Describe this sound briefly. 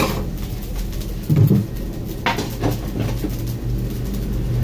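Metal kitchenware clanking and knocking now and then, over a steady low hum.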